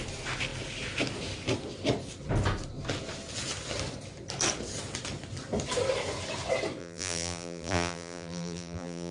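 Scissors snipping through newspaper and the paper rustling as it is cut and handled, with a sharp tap about four seconds in.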